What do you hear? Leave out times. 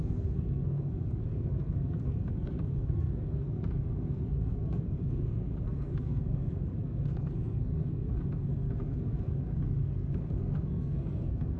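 Steady low rumble of an Airbus A330 heard from inside the passenger cabin: jet engine and airframe noise.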